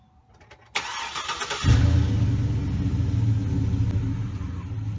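2005 Cadillac Escalade's 6.0-litre V8 cranked over by the starter for just under a second, then catching about two seconds in and running steadily at idle.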